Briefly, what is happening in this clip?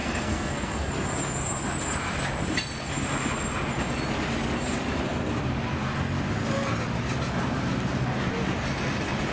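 Freight train's covered hopper cars rolling past: a steady rumble of steel wheels with clickety-clack over the rail joints and a couple of sharp knocks.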